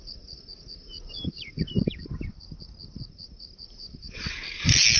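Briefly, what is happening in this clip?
Insects trilling steadily at a high pitch, with occasional low bumps.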